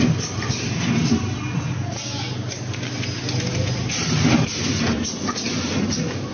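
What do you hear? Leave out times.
Vertical form-fill-seal packing machine running.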